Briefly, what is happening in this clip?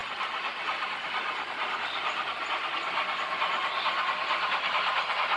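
Model train coaches rolling past on model railway track: a dense fine rattle of small metal wheels over rail joints and points.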